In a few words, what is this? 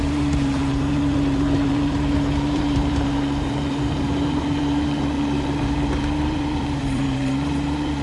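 mini excavator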